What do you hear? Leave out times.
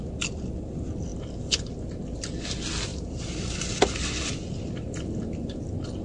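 Close-up chewing and biting of a fried chicken sandwich, with scattered sharp mouth clicks between bites.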